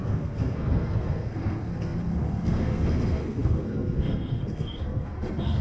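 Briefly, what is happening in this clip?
Bus engine and road noise heard from inside the moving bus, a steady deep rumble.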